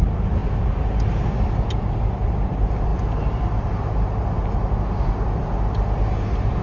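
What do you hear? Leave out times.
Steady low road rumble of a moving car, heard from inside the cabin: engine and tyre noise with no change in speed.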